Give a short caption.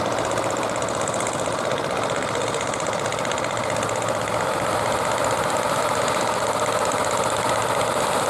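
Engine of a large wooden fishing boat running steadily as the boat heads in through the surf, over a constant hiss of breaking waves and water.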